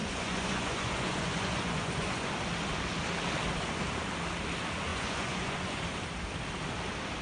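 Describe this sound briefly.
Small waves washing onto a pebble beach, with wind buffeting the microphone.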